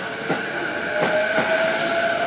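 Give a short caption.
JR E233-0 series electric commuter train pulling away from the platform. Its inverter-driven traction motors whine, rising in pitch as it accelerates, and wheel clacks over the rail joints come louder and quicker.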